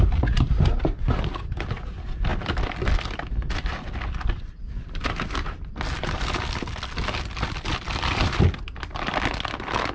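A cardboard box being opened and handled: flaps scraping and folding, with plastic-bagged chainsaw kit parts crinkling and knocking inside, an irregular run of rustles and clicks.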